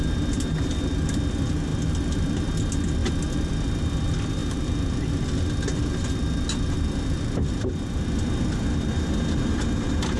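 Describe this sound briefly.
Steady hum inside a Boeing 737-800 flight deck at the gate, with a run of switch clicks as the crew works through the shutdown procedure.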